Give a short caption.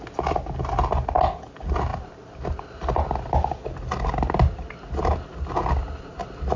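An Alaskan malamute gnawing on a hard chew, its teeth making irregular crunches and clicks in clusters, with short pauses between bouts.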